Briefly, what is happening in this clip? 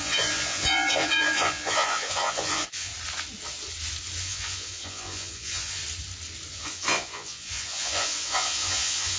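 A few sharp knocks.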